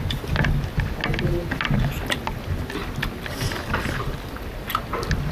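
Eating by hand: irregular small wet clicks and smacks as fingers mix and scoop biryani rice on a banana leaf and mouths chew.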